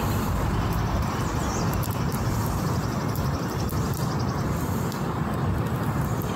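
Brush pile fire crackling: scattered sharp pops and snaps over a low steady rumble, with a faint high trill about one and a half seconds in.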